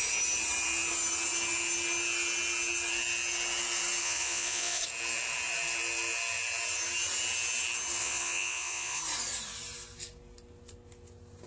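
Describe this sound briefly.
Dremel rotary tool spinning up with a rising whine and grinding away the peened-over metal that holds the throttle position sensor in a Rochester Quadrajet carburetor body.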